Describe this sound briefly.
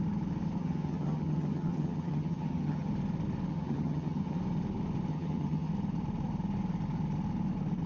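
Cadet wing kart engine idling steadily, close to the microphone, with no revving.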